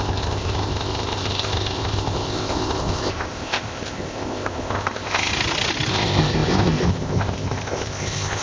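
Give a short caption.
Diesel train engines running and idling, the low engine sound changing abruptly several times as one recording cuts to the next.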